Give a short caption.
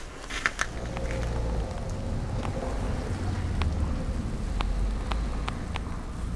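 Outdoor background noise.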